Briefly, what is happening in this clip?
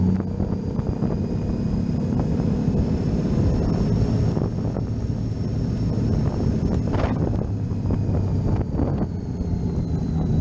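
Honda Valkyrie motorcycle's flat-six engine running under way.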